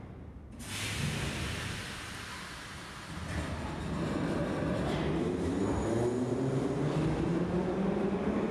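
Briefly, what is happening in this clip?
An 81-717-type metro train pulling away from the platform.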